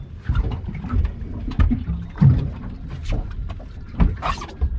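Water lapping and slapping against the aluminium hull of a small stationary fishing boat, over a low wind rumble. Irregular knocks and bumps come from gear being handled on board, with a brief rustling burst near the end.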